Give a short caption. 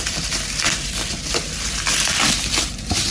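Plastic bubble wrap crinkling and crackling as it is cut with a blade and pulled open by hand, in irregular short sharp crackles.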